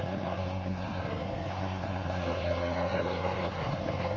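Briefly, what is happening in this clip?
Tracked excavator's diesel engine running steadily under load as the machine lifts and swings a heavy steel lock gate on chains, with a steady whine over the engine note.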